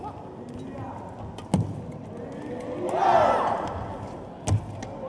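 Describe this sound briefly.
Badminton rally: sharp racket strikes on a shuttlecock at irregular intervals, heard in a large hall.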